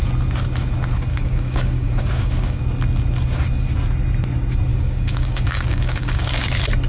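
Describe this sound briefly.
Plastic sleeve rustling and crinkling as a folding knife is unwrapped by hand.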